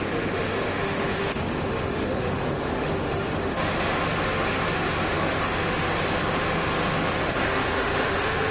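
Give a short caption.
Diesel multiple unit passing slowly at close range: its diesel engine running steadily, with wheels rolling and clicking over the rails.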